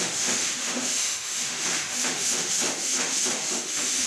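Chalkboard duster wiping chalk off a blackboard in quick back-and-forth rubbing strokes, about three a second.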